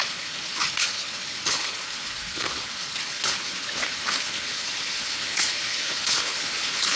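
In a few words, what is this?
tool strikes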